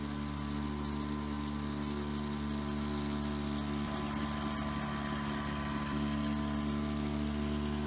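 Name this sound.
outboard motor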